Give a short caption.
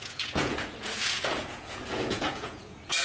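Bamboo poles and corrugated tin sheeting clattering and scraping as they are handled while an old hut is taken down: several separate clatters and knocks.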